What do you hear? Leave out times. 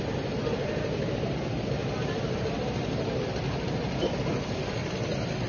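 Busy market crowd chatter, many voices blending into a steady din, over a steady mechanical hum.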